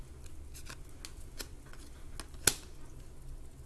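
Tarot cards being shuffled and handled by hand: scattered soft flicks and snaps of card against card, with one sharper snap about two-thirds of the way through.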